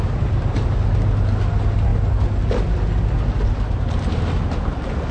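Motorboat engine running at idle, a low steady hum.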